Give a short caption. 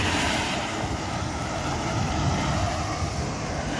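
A vehicle passing on a wet road.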